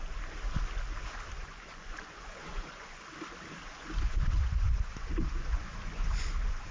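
River water running over a shallow run, a steady hiss, with wind buffeting the microphone in low rumbling gusts that are strongest about halfway through; the sound cuts off abruptly near the end.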